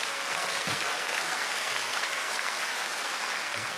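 A large audience applauding steadily, a dense even clatter of many hands clapping.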